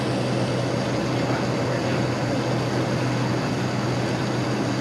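Steady cabin noise in a Boeing 787-9 airliner heard from a window seat beside the engine on the descent: an even rushing of engine and airflow with a steady low hum beneath it.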